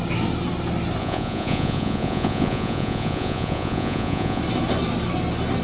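Bobcat skid steer's diesel engine running steadily, with an even low engine note throughout.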